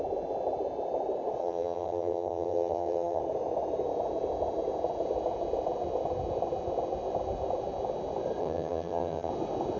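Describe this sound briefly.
Small RC trucks' electric motors and gearboxes running steadily with a grinding hiss as the trucks crawl over dirt mounds.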